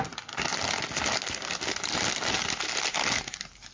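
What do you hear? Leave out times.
Thin clear plastic toy bag crinkling as hands work it open and handle the figure inside.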